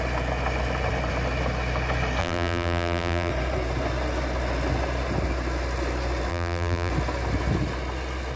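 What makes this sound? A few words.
diesel engine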